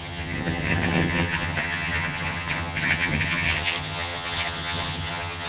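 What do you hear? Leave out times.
Mountain bike rolling over a dirt and gravel path: a steady crunching hiss from the tyres on grit.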